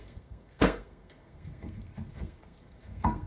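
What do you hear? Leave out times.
Firewood being handled and fed into a wood stove: scattered knocks and clunks of logs and the stove's door.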